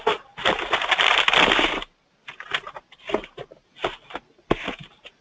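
Computer keyboard typing: about two seconds of dense, rapid clatter, then a string of separate, spaced-out keystroke clicks.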